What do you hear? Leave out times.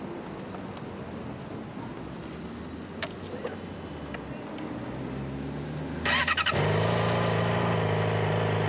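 Outdoor street-traffic ambience.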